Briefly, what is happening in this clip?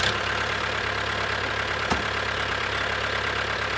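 A motor running with a steady low hum.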